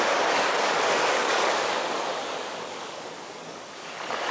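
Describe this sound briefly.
Ocean surf.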